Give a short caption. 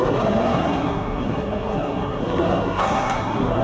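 Skateboard wheels rolling steadily on a concrete bowl, with several sharp knocks and thuds as the board strikes and lands on the concrete.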